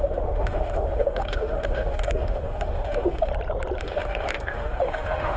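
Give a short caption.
River water heard with the microphone under the surface: loud, muffled rushing and gurgling.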